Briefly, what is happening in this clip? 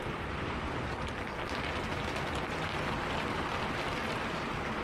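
Steady, even rain-like hiss with faint scattered ticks.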